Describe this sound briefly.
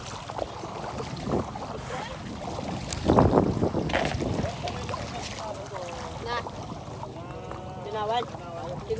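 Several people talking indistinctly in the background, with wind rumbling on the microphone and water sloshing in the shallows.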